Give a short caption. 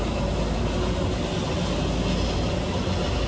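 Steady drone of a boat's engine running without change, with wind rumbling on the microphone.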